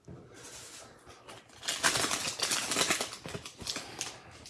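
Foil wrapper of a baseball card pack crinkling and crackling as it is torn open and the cards are pulled out. It is faint at first and gets busier about two seconds in.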